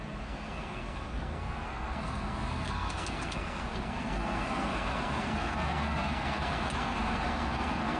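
A car pulling up close by: its engine and tyre noise grows gradually louder over a low steady rumble. A few faint clicks come in the middle.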